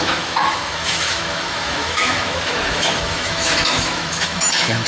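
Scattered light clicks and clinks of handling, about eight sharp ticks spread unevenly, bunched together in the second half.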